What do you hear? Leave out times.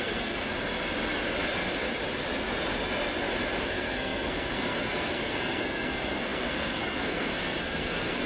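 EP1M electric locomotive and its passenger coaches passing at speed close by, a steady loud rumble of wheels on rails that holds throughout.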